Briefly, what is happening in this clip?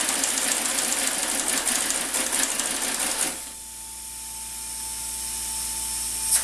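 Working model of a Marion 91 steam shovel running: a dense, steady clatter of its gears, chains and drums as it swings and digs gravel.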